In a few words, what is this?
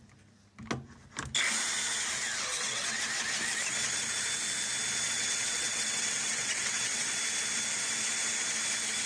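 power drill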